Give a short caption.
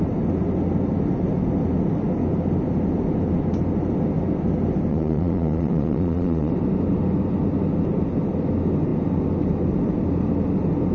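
Cabin noise of an Airbus A320-family jet airliner at cruise: a steady, loud, low rush of engine and airflow noise heard from inside the cabin.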